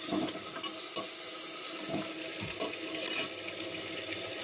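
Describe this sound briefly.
Beef pieces sizzling as they fry in hot oil in a metal pressure cooker. A metal ladle stirs and scrapes them, with sharp knocks against the pot now and then.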